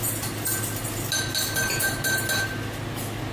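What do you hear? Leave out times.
Metal spoon clinking against a drinking glass while stirring a drink.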